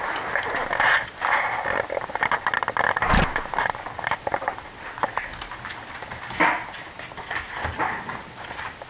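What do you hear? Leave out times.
Puppies scuffling and play-wrestling on a floor: irregular scrapes, pattering and small clicks.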